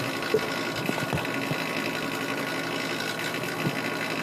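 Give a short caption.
Hot-air desoldering station running steadily, its air blowing with a faint hum beneath.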